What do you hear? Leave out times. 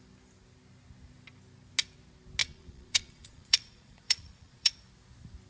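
Flint and steel.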